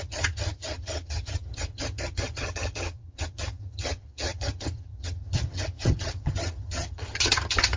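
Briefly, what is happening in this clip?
Steel wire brush scrubbing the freshly welded steel of a rake to clean the weld.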